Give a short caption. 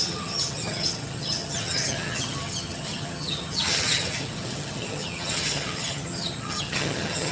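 Rats in a wire cage squeaking in quick runs of short, high notes over a steady low hum.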